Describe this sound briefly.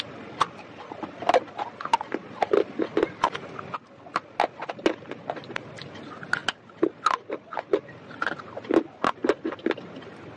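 Close-miked crunching and chewing of baked clay pieces.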